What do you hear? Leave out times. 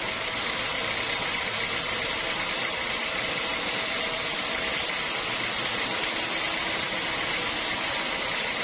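Band sawmill running and sawing a long mahogany log: a steady, unbroken noisy sound with a constant high tone through it.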